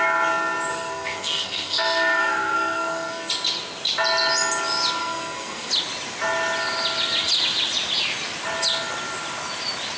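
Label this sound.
church bell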